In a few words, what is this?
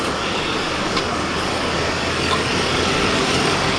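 frying oil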